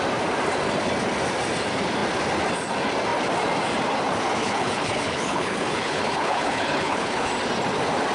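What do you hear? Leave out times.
Freight cars of a mixed freight train rolling past close by: a steady, loud rush of steel wheels on the rails that holds at the same level throughout.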